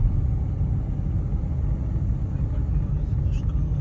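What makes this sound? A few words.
car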